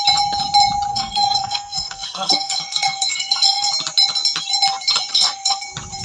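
Bells on the harness of passing riding ponies, jingling and clanking steadily with a sustained ringing tone and many quick clinks.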